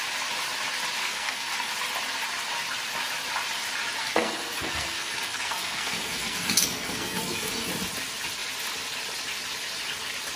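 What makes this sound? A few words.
frying meat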